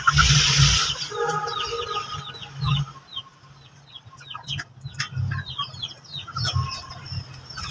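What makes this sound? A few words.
chicken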